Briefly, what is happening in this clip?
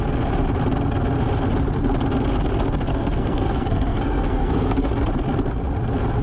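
Onboard sound of a 1/14-scale Tamiya RC semi truck driving on pavement: a steady whir from its electric motor and gearbox, with rumble from the chassis and wheels carried straight into the mounted camera.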